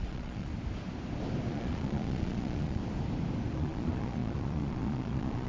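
Large ocean waves breaking in the shorebreak: a steady rush of churning white water.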